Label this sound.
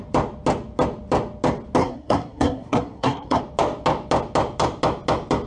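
MIG welder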